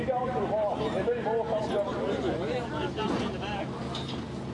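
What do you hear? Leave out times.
Several voices talking at once, not directly at the microphone, over a steady low engine hum.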